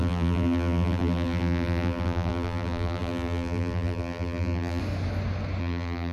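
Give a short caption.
Motor vehicle running at low speed.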